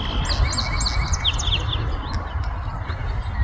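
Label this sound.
songbird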